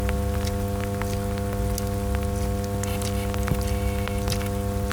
This electricity transformer house is painted with scenes of the mine and cooling towers in the background, while nature and foxes look on. Bizarre. The rain spatters onto my coat.
Weißwasser/Oberlausitz, Germany